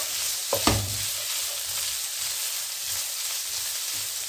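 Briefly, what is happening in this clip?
Shredded chicken and julienned carrots sizzling in a nonstick frying pan while a wooden spatula stirs them, with a few knocks of the spatula against the pan.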